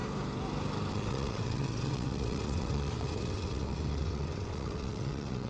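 Motor-driven sugarcane juice crushing machine running, turning its large flywheel and rollers with a steady low drone.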